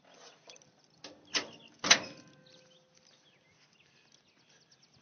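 A pickup truck's steel hood slammed shut: one loud metallic bang about one and a half seconds in, with a short ringing after it. A few lighter knocks come before it.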